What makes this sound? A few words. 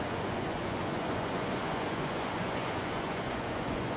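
ocean waves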